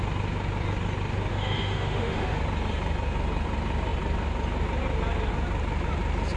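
Forklift engine running steadily while the mast lifts a pallet on the forks.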